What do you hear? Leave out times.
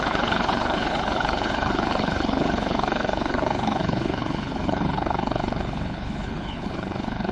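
Eurocopter AS365 N3+ Dauphin helicopter flying low and hovering.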